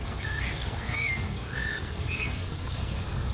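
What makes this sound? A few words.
birds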